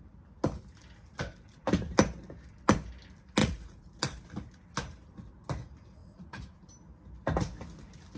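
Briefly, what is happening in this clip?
An old brick wall being knocked apart by hand.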